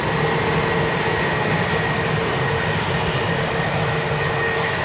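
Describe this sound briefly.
Business jet's turbofan engines running at taxi power.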